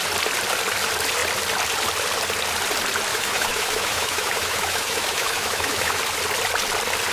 Sound effects > Natural elements and explosions
Creek in the mountains
A stream in the mountains of Crimea Recorded using Tascam Portacapture X8
creek, river, stream, water